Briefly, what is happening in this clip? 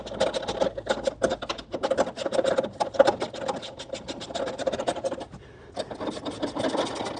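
Ratchet wrench clicking rapidly and steadily as the door hinge bolts are run in.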